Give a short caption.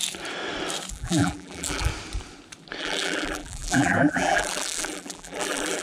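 Mountain bike riding down a dirt singletrack: a loud steady rush of wind on the microphone mixed with tyre noise and the bike's rattling.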